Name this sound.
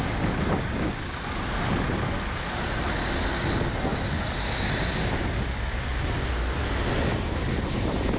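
wind noise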